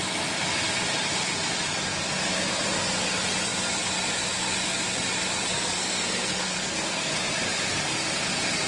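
Automatic continuous popcorn coating machine running: a steady hum with an even rushing noise from its gear motor and the chain-driven perforated drum turning the popcorn.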